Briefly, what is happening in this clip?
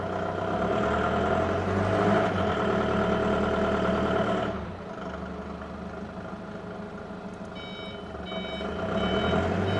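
Octane FD30S diesel forklift engine running and revving up and down in long stretches.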